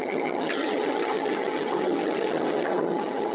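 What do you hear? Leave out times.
On-board running sound of a Randen Mobo 21-type retro tram: a steady hum under a thin steady tone.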